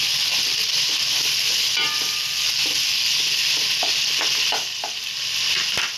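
Onions, tomatoes and bay leaves sizzling in oil in a pot while a wooden spatula stirs them, with scattered clicks and knocks of the spatula against the pot. The sizzle fades about four and a half seconds in.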